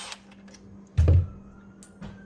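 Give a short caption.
A cordless impact driver runs a socket on bolts of an engine cylinder head. It goes in two runs.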